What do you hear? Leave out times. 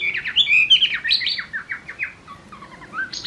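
Small birds chirping busily, many quick high chirps sweeping up and down in pitch.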